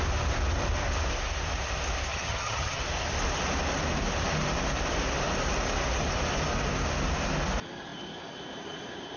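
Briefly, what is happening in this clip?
Airbus A320 jet engines at takeoff thrust on a wet runway.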